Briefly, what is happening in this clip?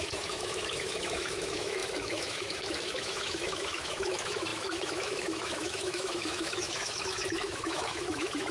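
Koi pond filter return water splashing and trickling steadily into the pond, a continuous rushing, gurgling flow.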